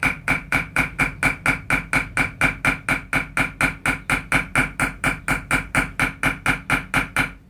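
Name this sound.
chasing hammer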